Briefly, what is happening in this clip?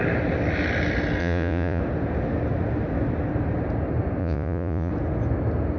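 Steady low rumble of distant city traffic, with scattered sharp little clicks of stray cats chewing fish at a metal feeding tray.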